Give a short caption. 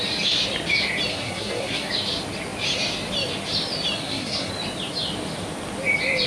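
Small birds chirping, many short high calls one after another over a faint hiss of background ambience.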